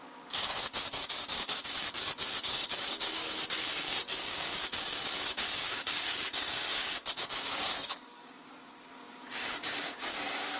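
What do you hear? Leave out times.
A tool scraping against a spinning wooden workpiece on a wood lathe, in long passes with a rapid ticking running through them, broken by three short pauses.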